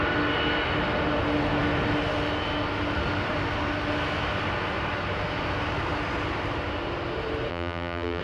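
Jet airliner engines running at taxi power: a steady rumble with a few held tones over it.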